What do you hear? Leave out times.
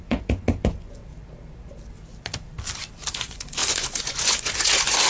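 Hands handling trading cards.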